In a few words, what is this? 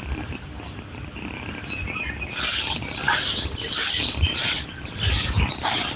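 insects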